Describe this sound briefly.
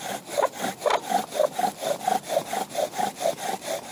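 Bow drill at work: the wooden spindle is spun back and forth by the bow and rubs and squeaks in the hearth board in fast, even strokes.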